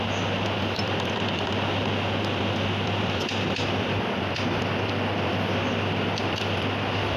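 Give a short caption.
A few irregular small metallic clicks and taps as a screwdriver and crimped wire lugs work against the terminals of a circuit breaker's auxiliary switch block, over a steady background hum and hiss.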